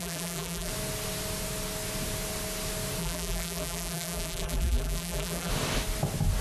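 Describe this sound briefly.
Room tone: a steady hiss with a faint, steady electrical hum of two tones.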